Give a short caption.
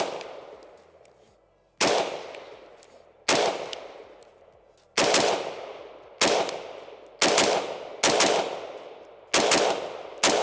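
Semi-automatic gunfire from a Daniel Defense DD4 M4A1 RIII, a 14.5-inch 5.56 mm AR-15 rifle: a quick string of about seven shots.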